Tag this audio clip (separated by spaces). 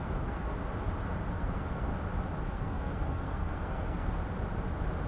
car drive driving engine motor road van vehicle volkswagen wind